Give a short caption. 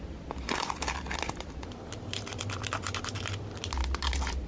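Thin clear plastic bag crinkling and crackling in several spells as it is handled and opened, over a steady low hum.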